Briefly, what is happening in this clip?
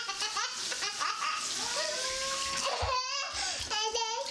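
Kitchen tap running steadily as green beans are rinsed under it, with a young child's voice over it.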